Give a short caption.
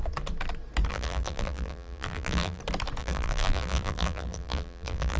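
Continuous typing on a computer keyboard, a dense, uneven stream of key clicks and clatter, picked up by a JLab Talk USB microphone in stereo mode beside the keyboard.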